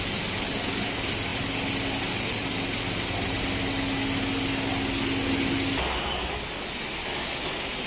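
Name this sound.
motor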